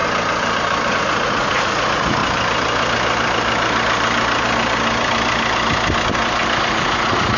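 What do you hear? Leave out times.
Volkswagen Transporter T4's 1.9-litre turbodiesel idling steadily.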